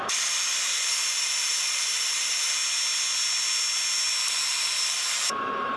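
Metal lathe taking a boring cut inside a spindle hub: a loud steady hiss of cutting with a high whine over it. It starts suddenly just after the start and cuts off suddenly about five and a half seconds in, leaving a quieter steady hum with a thin whine.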